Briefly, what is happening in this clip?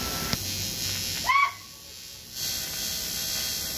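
TIG welding arc on an alloy mag wheel, giving a steady hiss with a low hum while filler is built up on a chipped rim.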